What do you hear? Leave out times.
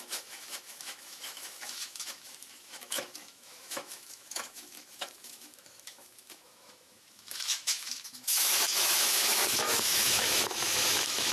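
Charcoal forge fire.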